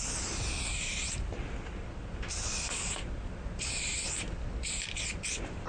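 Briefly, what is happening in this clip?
Aerosol spray-paint can hissing in six bursts.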